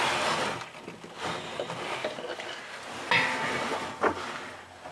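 Metal hand tools (pliers and a screwdriver) being handled, with a sharp metallic clank that rings briefly a little over three seconds in and a softer clink about a second later, amid small ticks. Rustling at the start.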